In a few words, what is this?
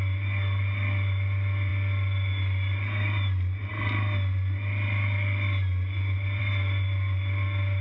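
skid steer engine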